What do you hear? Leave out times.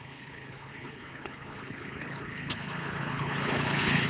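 A motor vehicle passing along the road.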